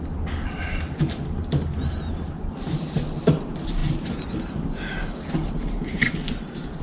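Hands handling a taped cable and feeding it into a recessed wall box, making irregular small clicks and rustles.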